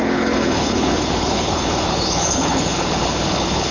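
Nankai 2000 series electric train standing at a station platform, its onboard equipment giving a steady low hum. A voice is heard briefly at the start, and a short high rising chirp comes about two seconds in.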